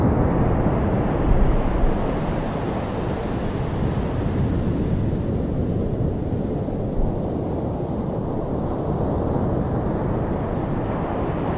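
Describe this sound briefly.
Small ocean waves breaking and washing up a sandy beach.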